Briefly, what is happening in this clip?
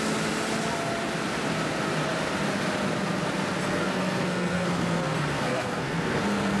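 Turbocharged Toyota twin-cam engine pulling hard on a race track, heard from inside the cabin over a steady rush of wind and road noise.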